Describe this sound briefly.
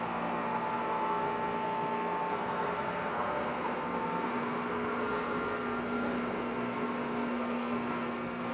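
Running noise inside the cabin of a Seibu limited express 'Koedo' electric train.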